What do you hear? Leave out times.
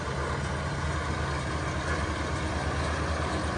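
John Deere 5100M tractor's four-cylinder diesel engine running steadily under load while a John Deere 450M round baler works hay behind it.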